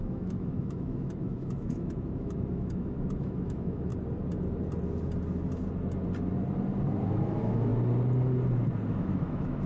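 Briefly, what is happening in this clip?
Car driving along, with a steady engine hum and road noise.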